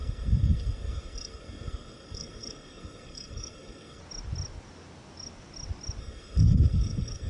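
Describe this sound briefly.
Insects chirping in a steady, high, pulsing trill, with wind buffeting the microphone in repeated low gusts.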